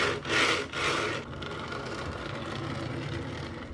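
HO-scale diecast hi-rail excavator model pushed along model railroad track, its small wheels rubbing and scraping on the rails. There are two louder scrapes in the first second and a half, then a steadier, quieter rolling rub that fades near the end.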